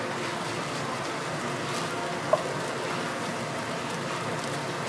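Kitchen knife slicing through braised pig's trotter on a wooden cutting board, the blade knocking the board a few times, sharpest about halfway through, over a steady hiss of kitchen background noise.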